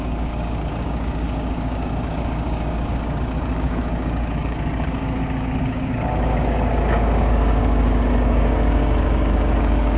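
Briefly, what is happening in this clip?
Truck engine running while its truck-mounted hydraulic crane lifts and swings a load of cut hedge.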